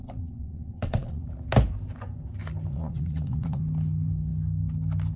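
Handling paper money, a wallet and a cash envelope on a glass desktop: light rustles and small clicks, with two sharper knocks about one and two seconds in, the second the loudest. A steady low hum comes in about halfway through.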